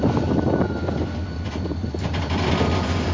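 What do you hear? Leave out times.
Boat engine running steadily: a loud, low drone with a fast, rough chugging pulse.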